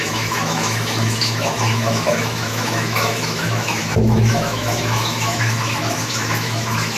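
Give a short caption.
Low-level Elan toilet cistern filling with a steady rush of water through its inlet valve after a flush.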